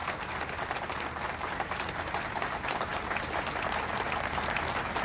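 Audience applauding: many hands clapping together, growing a little louder.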